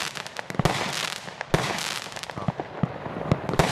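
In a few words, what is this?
fireworks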